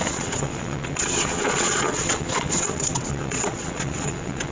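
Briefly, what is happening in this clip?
Paper pages of a handmade junk journal being handled and turned.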